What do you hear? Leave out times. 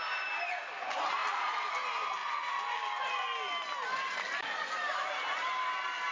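Ice-rink crowd cheering and screaming in many high-pitched voices.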